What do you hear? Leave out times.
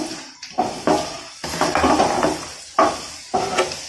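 Wooden spatula stirring and knocking against a nonstick frying pan in irregular taps, over a light sizzle of cashews and raisins frying in ghee.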